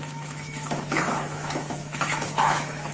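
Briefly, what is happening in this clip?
Wooden spoon stirring thick okra soup in a metal pot.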